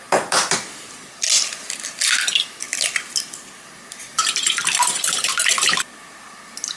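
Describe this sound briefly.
A wire whisk beating batter in a glass mixing bowl: two long runs of fast, rhythmic strokes of metal against glass. Between them come scattered taps and knocks and a stretch of liquid being poured into the bowl.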